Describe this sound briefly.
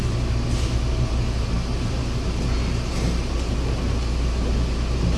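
Steady low rumble of a CPTM series 8500 electric train heard from inside the car as it runs along the line, with a faint steady tone and a few light clicks.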